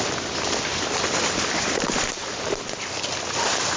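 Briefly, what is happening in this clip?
Footsteps pushing through dense woodland undergrowth: leaves and brush rustling, with twigs snapping underfoot.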